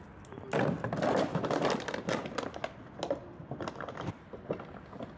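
Crunching, crinkling noises, dense and loud from about half a second in until about two and a half seconds in, then lighter and scattered.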